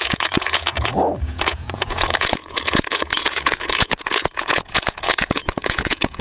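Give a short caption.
Rapid, continuous rattling and knocking of a GoPro camera strapped to a running dog, the camera mount jolting with every stride.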